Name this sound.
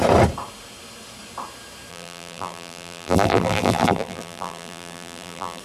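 paper cards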